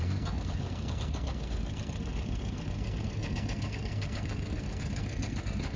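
Vintage John Deere two-cylinder tractor engine running at low speed as it drives past, with a steady, even exhaust beat. It is loudest in the first second or two and then eases off.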